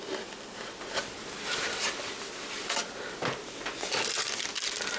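Handling noise from unboxing: a shirt being set down and a hand rummaging in a cardboard box, giving light rustles and a few soft knocks. The rustling is busiest about four seconds in.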